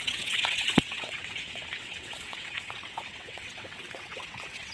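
Water trickling and splashing in a well, growing fainter, with a few sharp clicks about a second in and near the end.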